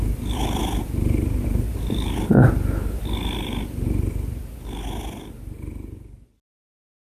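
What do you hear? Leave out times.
Korean shorthair mackerel tabby cat purring close up.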